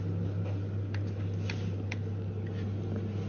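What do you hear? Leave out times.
Kitchen knife slicing and chopping brown mushrooms on a bamboo cutting board.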